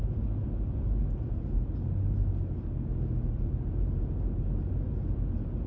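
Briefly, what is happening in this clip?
A car driving, heard from inside the cabin: a steady low rumble of engine and road noise.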